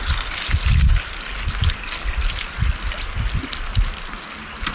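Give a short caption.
Irregular scuffs, rustles and knocks of handling a plastic tote and bucket on a wood-chip compost pile.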